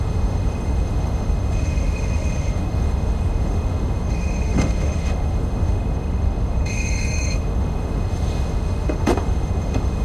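Steady low road and engine noise inside a moving car's cabin, with a telephone ringing three times, each ring under a second long and a couple of seconds apart.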